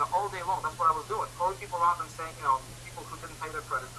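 A man talking over a video-call connection, the voice thin and narrow like a phone line, with a steady low hum underneath.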